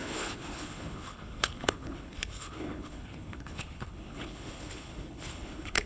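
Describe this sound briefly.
Sharp clicks at irregular intervals as .68 calibre balls are pushed one at a time into the magazine of an Umarex HDX68 pump-action shotgun, over a low rustle of handling.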